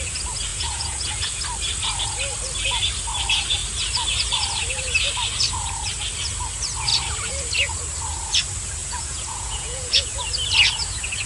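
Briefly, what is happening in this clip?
Night bush ambience.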